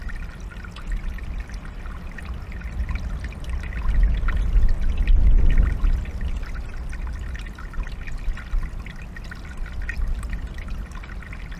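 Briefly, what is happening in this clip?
Small forest stream trickling steadily over stones.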